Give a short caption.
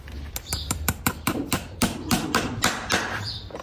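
Farrier's driving hammer tapping horseshoe nails through a steel shoe into the hoof wall: several runs of quick, sharp metal taps, one run per nail, with short pauses between.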